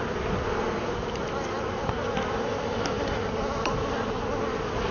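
Honey bees buzzing over an opened hive: a faint, steady hum. A single sharp click sounds about three and a half seconds in.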